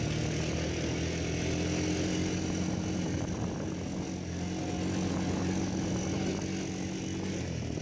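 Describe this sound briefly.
Quad bike (ATV) engine running steadily while riding on sand.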